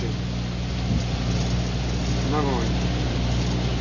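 Pontoon boat's outboard motor running at a steady cruising speed, an even low hum over a constant rushing noise, with a faint voice briefly about two and a half seconds in.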